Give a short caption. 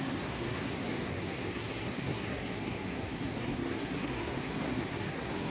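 Steady rushing of the Bow River's white-water rapids, an even, unbroken wash of water noise.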